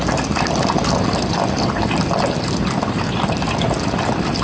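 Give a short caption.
Thin stream of tap water running steadily into a bathroom sink, splashing at the drain with small scattered patters.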